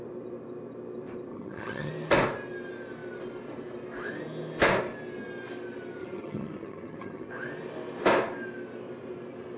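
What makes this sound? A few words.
nail gun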